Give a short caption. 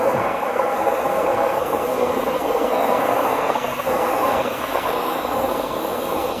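Kärcher steam cleaner hissing steadily as it jets steam from its nozzle onto a surface, switched on and off abruptly.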